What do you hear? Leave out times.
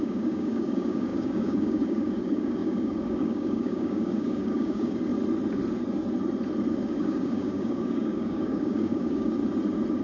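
Sink faucet running steadily, its stream pouring over long hair and into a stainless steel basin during a rinse.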